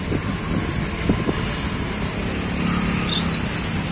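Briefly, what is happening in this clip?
Open freight wagons rolling past on the rails: a steady rumble of wheels on track, with faint light ticks now and then.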